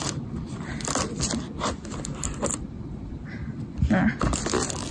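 Scissors cutting through the plastic packaging of a VHS tape: several sharp snips with crinkling and crackling of plastic.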